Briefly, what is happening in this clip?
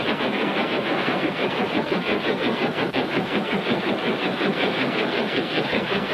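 Bell 47 helicopter running on the ground after landing, its rotor and piston engine making a loud, rapid, even beating.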